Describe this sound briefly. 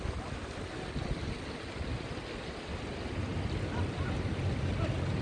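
Shallow stream running over rocks and low stone steps, a steady rushing.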